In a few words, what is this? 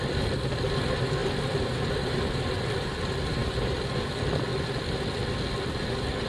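traffic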